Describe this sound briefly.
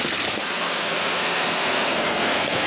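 Ocean surf washing in, a steady rushing wash, with wind buffeting the microphone.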